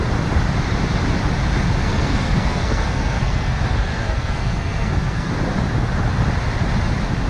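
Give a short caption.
Wind rushing over the camera microphone of a paraglider in flight: a steady, loud, low rumble with hiss above it.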